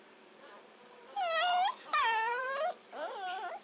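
Chihuahua crying in high-pitched whines: three drawn-out cries that bend up and down in pitch, the first two loud and the last one fainter.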